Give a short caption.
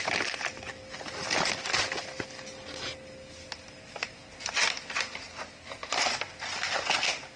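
Brown paper bag crinkling and rustling in irregular bursts as kittens paw at it and move about in and around it.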